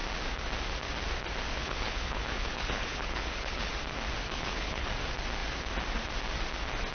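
Steady hiss and crackle of an old film soundtrack, with faint clicks about twice a second.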